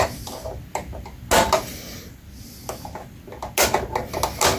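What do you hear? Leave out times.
Screwdriver driving small screws into a projector's plastic rear input panel: light scraping and ticking as the screws turn, with a few sharp clicks.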